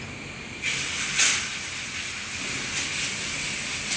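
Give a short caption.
Compressed air hissing from a blow gun as it blasts dust out of a motorcycle's panel air filter element, cleaning the filter.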